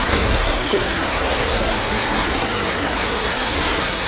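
Fast-flowing river water rushing steadily over and around rocks.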